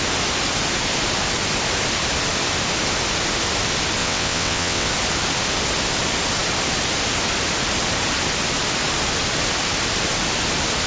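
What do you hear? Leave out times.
Steady, loud static hiss, like white noise, strongest in the high end.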